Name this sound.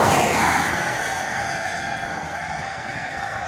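vehicle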